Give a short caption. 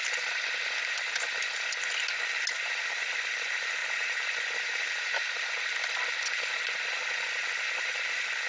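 Motor oil pouring from a quart bottle through a plastic funnel into a motorcycle engine's oil filler: a faint, steady liquid hiss. A few small clicks and taps sound over it.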